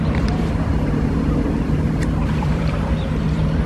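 A steady low motor hum holding one constant pitch, over an even background hiss.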